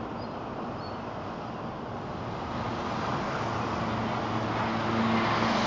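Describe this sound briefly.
Road traffic noise.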